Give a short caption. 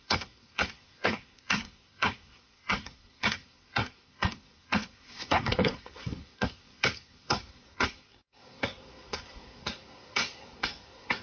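Machete blade chopping split bamboo strips against a log.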